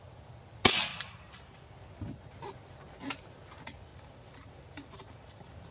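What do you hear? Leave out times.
A single shot from a Fox P10 PCP bullpup air rifle.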